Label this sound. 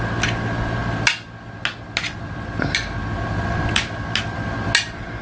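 baking sheet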